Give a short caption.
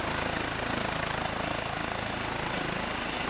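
Airbus H135 helicopter running on the ground with its twin turbine engines and rotors turning at a steady pitch: a constant, unbroken turbine whine and rotor noise.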